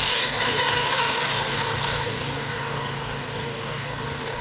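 Radio-controlled mini hydroplane racing boats running flat out across the water, a high buzzing whine. It is loudest in the first second or so and eases off a little as they pass.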